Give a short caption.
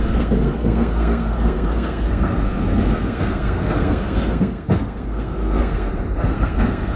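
A tram in motion heard from inside the passenger car: a steady low rumble from the running gear, with the wheels clacking over rail joints now and then.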